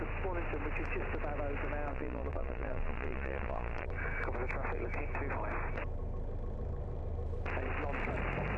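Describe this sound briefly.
Piper PA-28 light aircraft's engine running at taxi power, a steady low drone heard from inside the cockpit.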